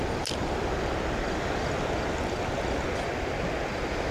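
A steady rush of wind and river water, with one sharp click about half a second in from a spinning reel handled just after a cast.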